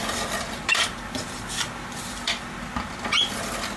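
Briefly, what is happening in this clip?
Cardstock and paper being handled on a craft mat: scattered light taps, slides and rustles as the pieces are pressed and positioned.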